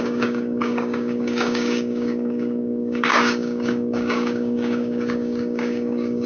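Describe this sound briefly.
Plastic blister packaging of a Hot Wheels diecast truck being opened by hand: scattered crinkles and clicks.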